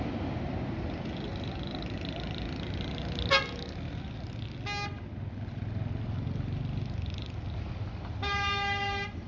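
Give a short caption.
Heavy diesel truck engine rumbling as it passes.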